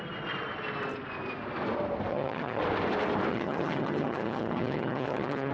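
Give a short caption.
F-22 Raptor and F-35 Lightning II fighter jets passing overhead.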